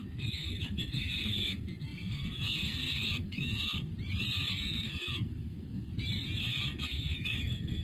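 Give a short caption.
Juvenile peregrine falcons giving repeated high begging calls while an adult feeds them.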